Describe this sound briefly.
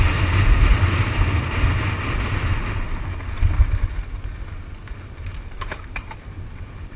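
Wind buffeting the microphone over the rumble of a mountain bike's tyres and frame rattling down a dirt trail.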